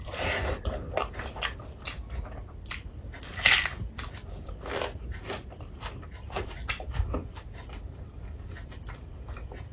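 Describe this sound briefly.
Close-up eating sounds of rice and curry eaten by hand: chewing and wet lip smacks, with fingers squishing the curry-soaked rice. Irregular short clicks and smacks.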